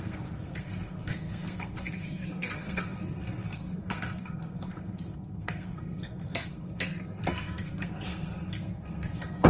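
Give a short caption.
Metal forks clinking and scraping on dinner plates as two people eat, with small clicks scattered throughout over a steady low hum.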